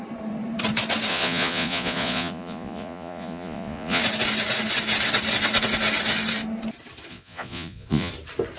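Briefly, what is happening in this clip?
Arc welder laying two welds on steel.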